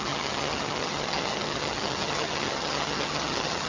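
Small creek waterfall pouring into a rock pool: steady rushing, splashing water.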